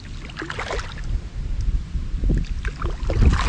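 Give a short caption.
Hooked thin-lipped grey mullet splashing at the surface beside a kayak as it is played in, in a few irregular bursts, with wind rumbling on the microphone.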